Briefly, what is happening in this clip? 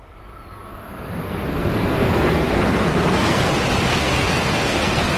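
E2 series Shinkansen running through the station at speed without stopping.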